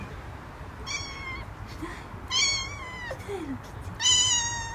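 Cat meowing three times, high-pitched calls that each slide down at the end, the last one the loudest and longest: a cat shut indoors begging to be let out.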